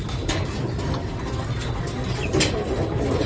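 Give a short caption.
Domestic pigeons cooing again and again, with scattered sharp metallic clicks from steel wire mesh being handled and bent, over a steady low rumble.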